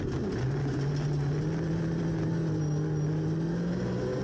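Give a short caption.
Volvo 240 rally car's engine heard from inside the cabin, pulling hard with its pitch climbing and dropping again and again through gear changes and lifts on a gravel stage.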